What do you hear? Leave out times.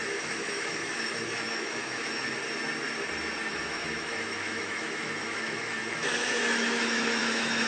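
Borosil Fortuner 1000 W mixer grinder running steadily with a high whine, wet-grinding batter in its stainless steel grinding jar.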